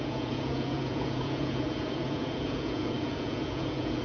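A steady low machine hum with an even hiss behind it, with no change through the stretch.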